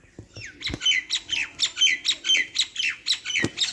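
A bird calling in a quick run of short, falling notes, about four a second, starting about half a second in. A couple of sharp clicks, the loudest near the end.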